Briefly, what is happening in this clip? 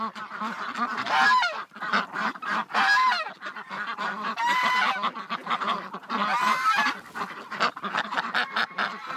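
A flock of domestic Pekin and Rouen ducks quacking, many loud calls overlapping without a break.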